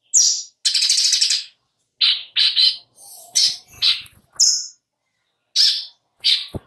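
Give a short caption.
Olive-backed sunbird calling: a string of short, sharp, high chips and twitters.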